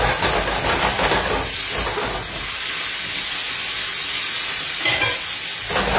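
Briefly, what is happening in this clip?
Food sizzling steadily in oil in an aluminium frying pan on a gas hob. Over it come pan and utensil clatter.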